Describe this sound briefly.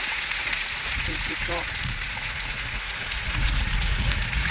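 Steaks sizzling in a skillet set over a wood fire: a steady frying hiss with occasional short pops.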